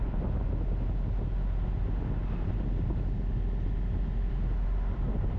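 Semi truck's diesel engine idling: a steady low rumble.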